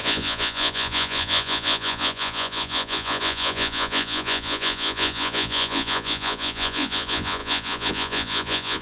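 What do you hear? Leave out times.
Wooden-framed bucksaw with a 21-inch Bahco dry-wood blade cutting through a thick branch of a fallen tree in fast, steady back-and-forth strokes.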